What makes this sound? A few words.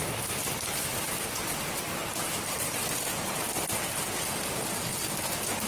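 rain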